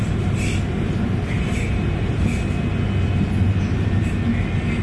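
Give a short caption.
Kinki Sharyo SLRV light rail car running along the track, heard from inside the cabin: a steady low rumble with faint high whines and scattered light rattles.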